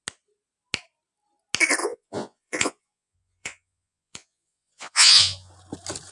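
Caged Javan myna (jalak kebo) and its bamboo cage: a few single sharp clicks, then short harsh rasping bursts, the loudest about five seconds in and a cluster near the end.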